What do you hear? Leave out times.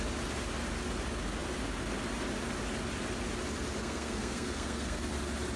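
A passenger ferry's engines and propulsion running hard with a steady low drone and humming tones, over the rush of propeller-churned water.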